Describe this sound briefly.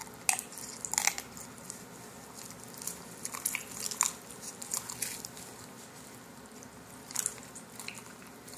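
Kitchen shears cutting through a raw chicken's backbone and ribs: irregular crunching snips of bone and cartilage, over a faint steady low hum.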